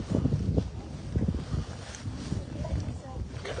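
Outdoor wind buffeting the microphone as an irregular low rumble, with faint voices in the background and a man's voice starting at the very end.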